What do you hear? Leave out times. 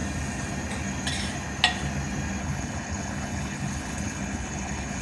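A metal spoon clinking against a glass batter bowl and frying pan as pancake batter is spooned into the pan.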